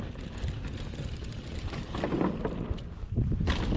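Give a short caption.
Mountain bike riding fast down a dry dirt trail: wind buffeting the microphone over the rumble of tyres rolling on dirt, with the bike rattling and sharp knocks now and then over bumps.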